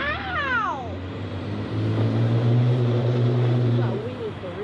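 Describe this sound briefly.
Children and adults talking and calling indistinctly while playing in snow, with wind noise on the microphone.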